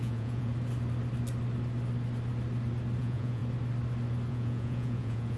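A steady low electrical hum, with a few faint clicks in the first two seconds.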